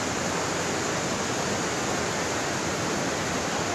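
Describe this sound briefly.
Steady rush of water, from a river running over rocky rapids and falling over a low dam, with no change in level.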